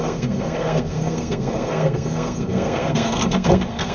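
Inkjet printer printing a sheet: its motor whirs in short, repeated runs about twice a second as the print head makes its passes and the paper feeds out, with a sharp click near the end.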